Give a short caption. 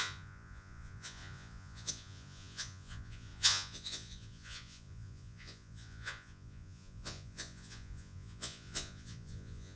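Irregular small metallic clicks and taps of a hand wrench fastening the starter cable's ring terminal onto the starter motor post.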